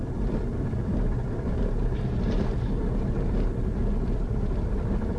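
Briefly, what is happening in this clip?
Cockpit noise of a Grumman American AA-5 light single-engine plane during a landing: a steady engine and propeller rumble.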